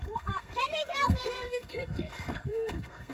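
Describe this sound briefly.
A dog barking and yipping in short calls, mixed with children's shouts.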